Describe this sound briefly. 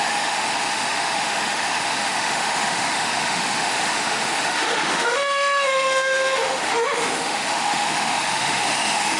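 Front-loader garbage truck (New Way Mammoth) lifting a commercial dumpster over its cab on hydraulic forks, emptying it into the hopper and lowering it again.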